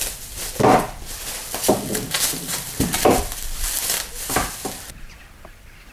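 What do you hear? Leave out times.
Plastic cling film being pulled off its roll and torn.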